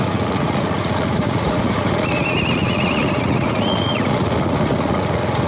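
Steady rumble of motorcycle engines and road noise. About one and a half seconds in, a high warbling whistle trills for about two seconds and ends on a short held note.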